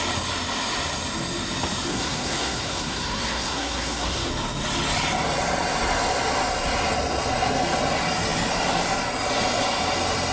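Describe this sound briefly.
Handheld gas torch running with a steady, loud hissing flame as it is held on charcoal briquettes in an offset smoker's firebox to light them.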